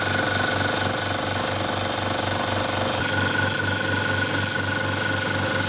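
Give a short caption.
Zeiss TK35 portable 35 mm film projector running, its film-transport mechanism making a rapid, even clatter with a steady high whine over it.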